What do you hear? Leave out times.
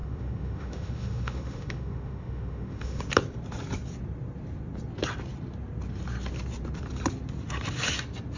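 Cardboard packaging and a paper leaflet of an Apple Watch band being handled: irregular rustling, sliding and light taps as the card sleeve is opened and the leaflet is flipped.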